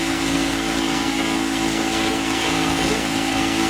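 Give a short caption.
A boat's engine running steadily, an even drone with a constant hum.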